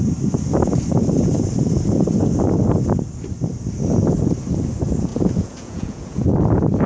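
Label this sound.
wind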